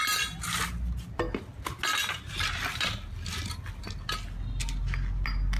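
Metal pipe used as a makeshift hammer, knocking on metal and wood: sharp clinking strikes with a short ring. The loudest comes right at the start, more about two and three seconds in, then lighter scattered taps.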